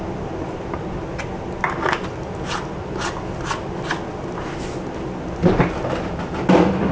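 Light clicks and taps of things being handled in a kitchen, then two louder knocks about five and a half and six and a half seconds in as a refrigerator door is pulled open.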